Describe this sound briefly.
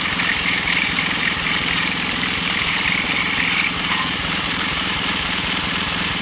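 Briggs & Stratton 206 cc 5 HP single-cylinder four-stroke engine running steadily at an even speed, with its air filter removed.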